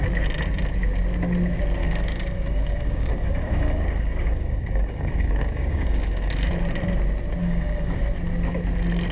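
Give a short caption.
Wind buffeting the microphone and water rushing past the hulls of a Hobie Cat 16 catamaran under sail, loud and steady.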